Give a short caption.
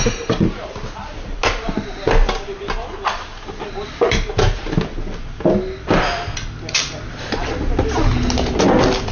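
Plastic shrink-wrap crinkling and tearing off a sealed trading-card box, with scattered clicks and knocks as the cardboard box and the metal tin inside it are handled; one sharper knock comes late on.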